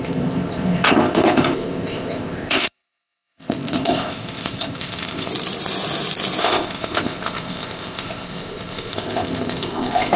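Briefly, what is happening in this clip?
Bread omelette sizzling as it fries in a steel wok, with a steel spatula scraping and clinking against the pan now and then.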